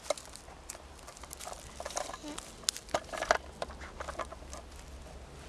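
Dry leaves and pine needles rustling and crunching underfoot, irregular sharp crackles that are densest and loudest around two and a half to three and a half seconds in.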